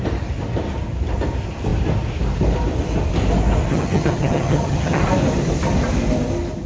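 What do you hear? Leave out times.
BR Standard Class 4 2-6-4 tank steam locomotive 80097 running past at close range, a heavy rumble with its wheels clattering over the rail joints.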